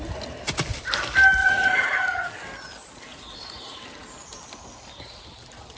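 A rooster crowing once: a single held call that starts about a second in and lasts about a second, just after a sharp click.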